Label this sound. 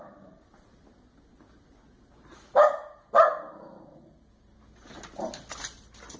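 dog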